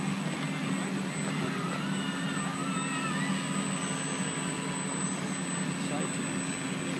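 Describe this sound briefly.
Radio-controlled speedboat's brushless electric motor running out on the water, a steady hum with a thin high whine.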